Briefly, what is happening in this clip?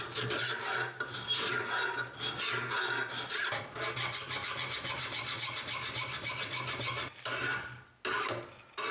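Flat hand file scraping across the steel head of an old ball-peen hammer clamped in a vise.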